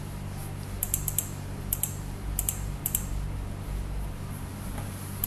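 Computer mouse clicking: several sharp short clicks, mostly in quick pairs, over a steady low electrical hum.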